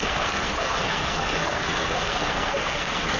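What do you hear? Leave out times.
Shallow forest stream running over rocks: a steady, even sound of flowing water.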